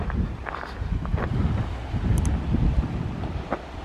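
Wind buffeting the camera's microphone: an uneven low rumble that rises and falls with the gusts.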